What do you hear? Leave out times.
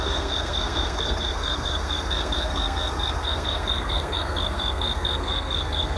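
Insects chirping in a steady, rapid, evenly pulsing high trill, over a steady low rumble.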